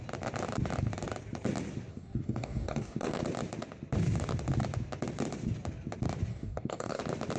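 Fireworks going off in quick succession: a dense run of crackling pops and bangs, with heavier blasts every two to three seconds.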